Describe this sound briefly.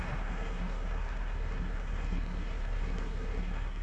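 John Deere 4520 compact tractor's diesel engine running steadily while the hydraulic top link is extended.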